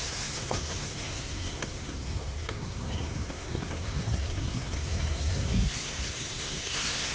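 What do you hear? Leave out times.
Onions sizzling in hot oil in a wok, with a wooden spatula scraping and tapping the pan now and then.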